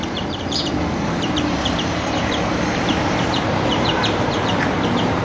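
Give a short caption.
Birds chirping in quick runs of short, high notes.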